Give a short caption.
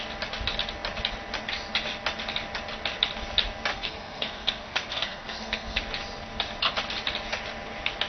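Computer keyboard being typed on in quick, irregular runs of keystrokes, fairly faint, over a low steady hum.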